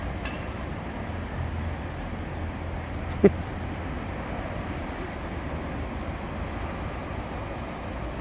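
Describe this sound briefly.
Road traffic running steadily.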